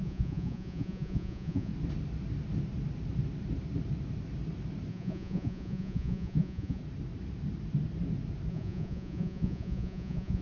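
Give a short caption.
Steady low running rumble of a moving EMU900 electric multiple unit, heard from inside the passenger car: wheels on rails and running gear.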